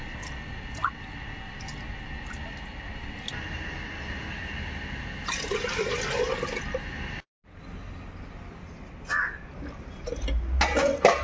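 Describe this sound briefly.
Small drips and splashes of water with scattered soft clicks as a hand scrapes ground greens from a granite stone mortar and rinses them into a clay pot of water, over a steady background hiss.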